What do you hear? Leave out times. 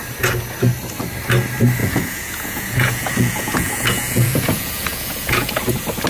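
Fowler K7 steam ploughing engine ticking over, its motion and exhaust giving a steady, even beat of sharp knocks over a low pulsing throb. Boiler pressure is dropping and the steam is very wet, as it is just before shutting down.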